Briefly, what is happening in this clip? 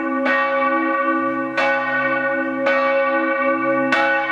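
A single large church bell, bell 1 of the tower, swinging alone for the pre-ringing. Its clapper strikes in an even rhythm, each stroke ringing on under the next.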